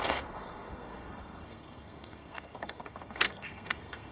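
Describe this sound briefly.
Light mechanical clicks and ticks from hands adjusting the Garrard 3000 turntable's tone-arm set-down point.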